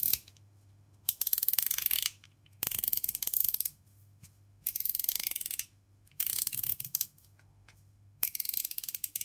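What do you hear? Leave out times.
Metal EDC slider fidget being handled and slid.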